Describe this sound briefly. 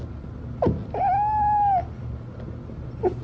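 A young colour-point cat meowing in a string of short, clipped calls.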